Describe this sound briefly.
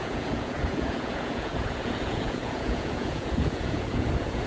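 Wind buffeting the microphone in uneven gusts over the steady wash of lake waves against the rocky shore.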